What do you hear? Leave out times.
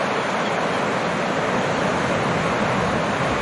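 Ocean surf breaking and washing in, with wind on the microphone.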